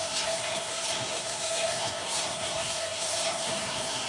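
Vacuum cleaner running with a steady high whine, sucking cleaning solution back out of a car's fabric upholstery. Short swishes of added hiss come about every half second as the nozzle is worked over the fabric.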